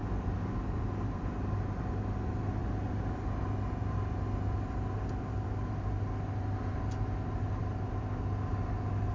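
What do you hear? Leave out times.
Car driving at a steady speed: an even, unbroken low drone of engine and road noise.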